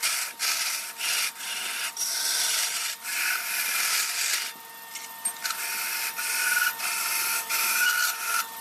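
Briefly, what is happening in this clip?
A lathe tool scraping and cutting into spinning wood: a rough, rasping hiss in repeated passes, broken by three short pauses, with a steady whine underneath.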